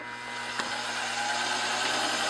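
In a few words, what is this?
milling machine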